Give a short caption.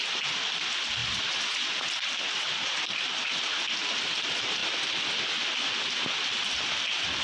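Steady heavy rain and wind of a cyclonic storm, a constant hiss of rain scattered with small drop ticks.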